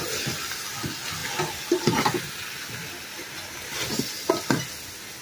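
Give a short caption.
Chicken pieces in turmeric sauce stirred with a spatula in an electric rice cooker's pot: irregular scrapes and knocks against the pot.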